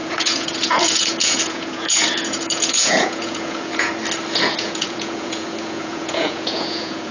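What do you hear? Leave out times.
Plastic baby link rings clicking and clattering against each other in irregular bunches as a baby handles them, with a few short baby vocal noises.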